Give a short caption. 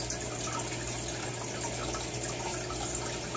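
Steady trickle of aquarium water with scattered small drips over a constant low hum, as from the filters and pumps of fish tanks.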